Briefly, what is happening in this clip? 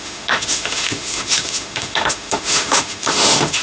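Stiff cardstock being folded by hand and its creases rubbed down, the card sliding and scraping on the work mat in a run of irregular rubbing strokes.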